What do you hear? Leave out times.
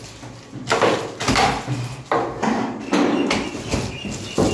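Hands handling a new carrom board in its plastic wrap and a small box of carrom coins: irregular rustling, taps and clicks.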